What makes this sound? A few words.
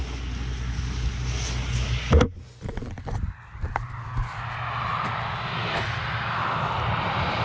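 aircraft engine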